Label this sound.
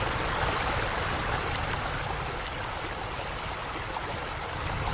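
water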